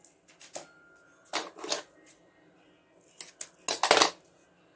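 Foil-faced butyl sealing tape crinkling and rustling in the hands as cut pieces are handled and their backing is peeled: several short, separate bursts, the loudest about four seconds in.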